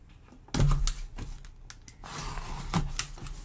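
Cardboard box being handled and opened by gloved hands: a loud sharp knock about half a second in, then a scraping rustle of cardboard with several more clicks in the second half.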